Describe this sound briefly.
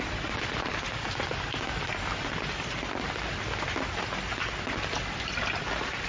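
Heavy rain falling on a camp shelter.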